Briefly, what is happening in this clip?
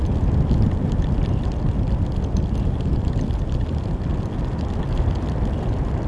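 Wind buffeting the microphone of a camera hanging under a high-altitude balloon as air streams past the flight line.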